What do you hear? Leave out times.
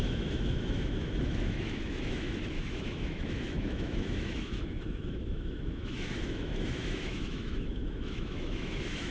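Rushing air of a paraglider in flight buffeting the camera microphone: a loud, steady low rumble.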